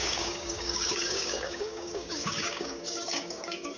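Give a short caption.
Water running from a kitchen tap into a basin of soapy water as a baby bottle is rinsed under it.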